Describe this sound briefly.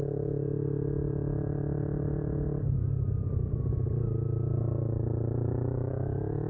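Kawasaki Ninja 250R's parallel-twin engine under way.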